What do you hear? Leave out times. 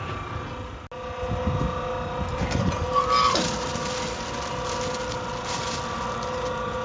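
A vehicle running with a steady, unchanging drone over a low rumble, with a few knocks along the way.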